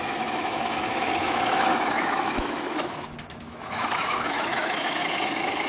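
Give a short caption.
Radio-controlled Hummer model's motor whining as it drives about, its pitch rising and falling with speed.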